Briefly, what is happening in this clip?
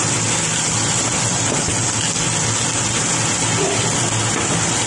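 Salmon steak and ginger sizzling steadily in oil in a stainless steel wok, with a few light clicks of tongs against the pan.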